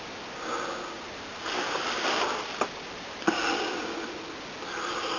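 A person breathing heavily through the nose, soft breaths about every second and a half, with two short sharp clicks about two and a half seconds in.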